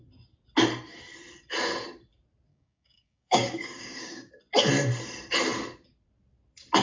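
A woman coughing harshly in several short fits, about six coughs with pauses between. The coughing is acted, a sign of sickness from poisoned food.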